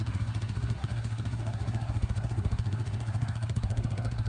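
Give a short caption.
Yamaha FZ150i's single-cylinder four-stroke engine, rebuilt with a 63 mm cylinder block, idling steadily with an even exhaust beat.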